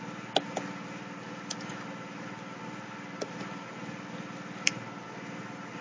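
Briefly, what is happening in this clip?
Typing on a computer keyboard: about six sharp key clicks, spaced irregularly, over a steady low hum.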